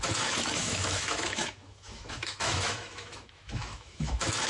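Handling noise in three bursts of rustling and light clatter, the longest at the start, a short one in the middle and another near the end.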